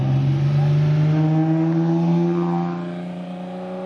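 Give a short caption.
Ferrari Testarossa's flat-12 engine accelerating hard past the camera.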